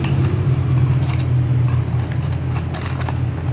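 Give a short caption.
Handling noise of cardboard knife boxes and Swiss Army knives being moved on a wooden workbench.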